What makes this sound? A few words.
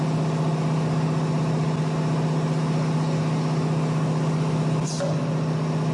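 CNC router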